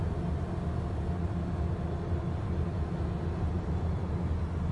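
Steady cabin drone of a plane, heard from inside the cabin: an even, loud low rumble of engine and airflow with a faint steady hum over it.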